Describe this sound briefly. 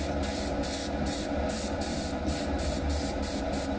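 Airbrush spraying paint.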